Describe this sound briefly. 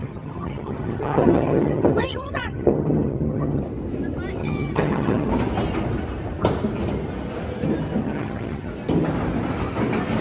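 Children's voices and high squeals, with no clear words, over bowling-alley noise, with several thuds along the way.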